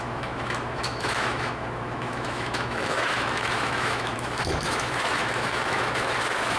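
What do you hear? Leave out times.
Scissors snipping through a plastic poly mailer bag, with the plastic crinkling as the bag is worked open and clothing is pulled out.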